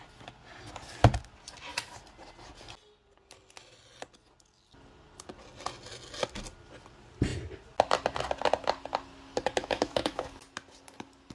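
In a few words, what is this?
packaging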